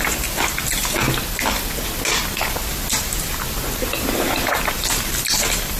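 Close-miked chewing of fufu and egusi soup eaten by hand: faint, irregular mouth clicks and smacks.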